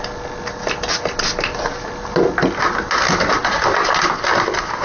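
Small clicks and scratchy rubbing from tools and parts being handled on a workbench beside a circuit board. There is one sharp knock about two seconds in, and a denser run of scratching after it.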